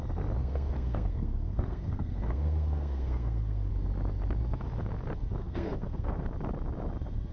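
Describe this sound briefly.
Humber Pig armoured truck's Rolls-Royce B60 straight-six petrol engine running as the vehicle drives, heard from the cab.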